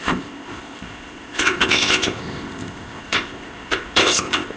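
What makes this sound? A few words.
hammer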